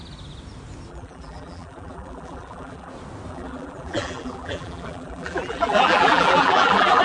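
Audience laughter swells up loudly about five and a half seconds in, over faint outdoor ambience with a bird chirping near the start.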